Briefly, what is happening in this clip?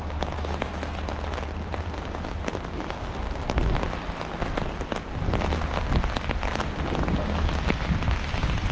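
Rain falling on an umbrella canopy held overhead, a dense patter of small drop hits, with wind gusts rumbling on the microphone that swell and ease.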